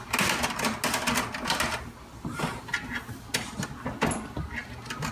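Plastic keys of a toy cash register clicking as a toddler presses them: a quick run of clicks over the first two seconds, then scattered single presses.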